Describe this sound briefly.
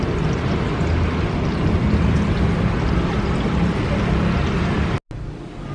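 Steady outdoor background noise, heavy in low rumble.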